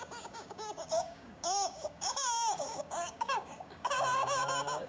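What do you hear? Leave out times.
Baby laughing in a run of high-pitched squealing giggles.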